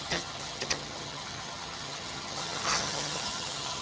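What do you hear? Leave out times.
A vehicle engine running steadily with a low hum.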